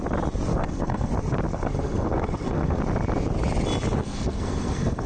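A vehicle engine running, with heavy wind rumble buffeting the microphone throughout.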